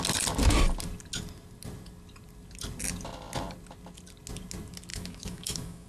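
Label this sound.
candy wrapper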